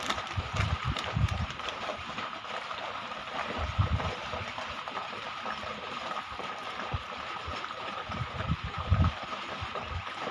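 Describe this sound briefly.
Steady rain hiss with scattered taps and drips, a steady high note running through it, and the occasional crinkle of plastic seed packets being handled.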